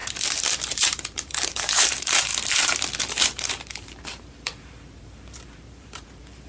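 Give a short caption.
Foil trading-card pack wrapper being torn open and crinkled by hand.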